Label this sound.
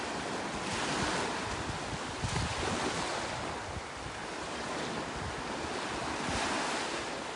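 ocean waves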